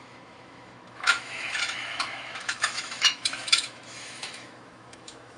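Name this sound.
clatter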